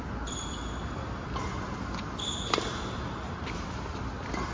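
Badminton rally: shoes squeaking sharply on the court several times, with one crisp racket hit on the shuttlecock a little past halfway.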